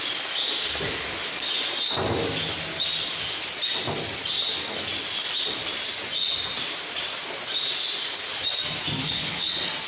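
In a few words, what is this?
rain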